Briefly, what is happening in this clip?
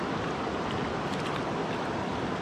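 Steady rush and burble of a shallow mountain stream flowing over rocks and riffles.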